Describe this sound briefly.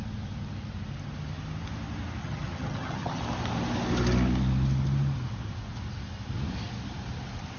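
A convoy of big-engined American cars and pickups, among them a Jeep Grand Cherokee Trackhawk, a Dodge Challenger and Dodge Ram trucks, rolling past one after another at low speed with their exhausts rumbling.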